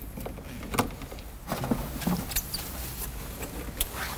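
Rustle and clicks of jump-starter cables and clamps being handled and fitted to a flat car battery in the boot, with two sharp clicks, about a second in and near the end.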